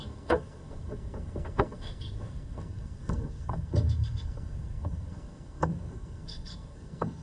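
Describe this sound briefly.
Scattered clicks and knocks of parts being handled and fitted on a lawn tractor, over a patchy low rumble of wind on the microphone.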